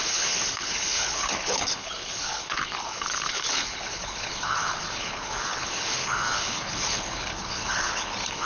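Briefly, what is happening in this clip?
Brass Optimus 415 paraffin blowtorch being taken apart by hand: many short metallic clinks, taps and scrapes as its burner parts and tools knock against each other and the metal-topped bench.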